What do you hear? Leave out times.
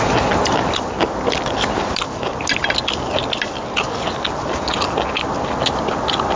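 Close-miked chewing and crunching of sliced raw skate with kimchi, with many sharp mouth clicks and smacks.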